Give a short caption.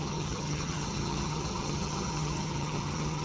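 Gas canister stove burning under a steaming metal pot, a steady roar.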